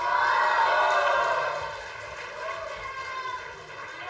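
Audience applauding and cheering, surging at once and fading after about two seconds.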